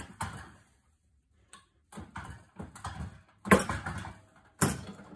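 Irregular metal clanks and knocks from stainless steel threaded pipe fittings being wrenched tighter, the loudest two a little over three and four seconds in.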